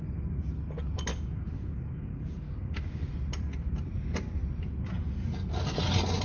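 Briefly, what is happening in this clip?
Small metal clicks and clinks as the oil drain bolt and its washer are handled and a 12 mm spanner is fitted onto the bolt to tighten it.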